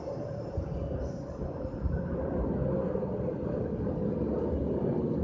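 A low, steady background rumble that grows a little louder about halfway through.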